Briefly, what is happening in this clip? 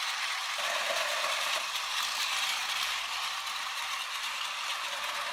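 Battery-powered Plarail MTR Airport Express toy train running on blue plastic track, its small geared motor whirring with a steady mechanical rattle.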